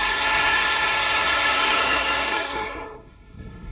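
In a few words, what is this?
train horn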